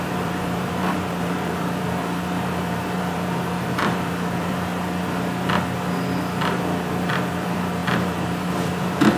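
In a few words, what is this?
electrical hum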